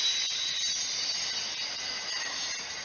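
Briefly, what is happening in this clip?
Wheels of a passing Union Pacific intermodal freight train squealing against the rails.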